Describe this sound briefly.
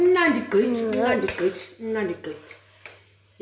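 Metal spoon clinking and scraping against a stainless steel pot as cooked pasta shells are tossed.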